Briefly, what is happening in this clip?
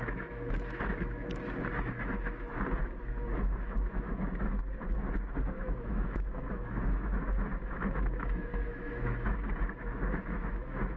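Water rushing and splashing past a surfboard-mounted camera, with wind buffeting the microphone and the steady whine of a Wavejet electric jet drive.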